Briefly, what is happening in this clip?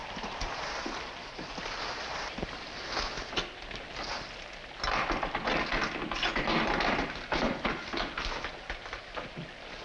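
Steady rain of a storm outside.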